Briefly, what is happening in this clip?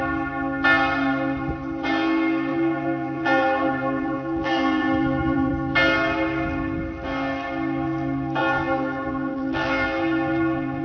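The bells of St Mark's Campanile tolling.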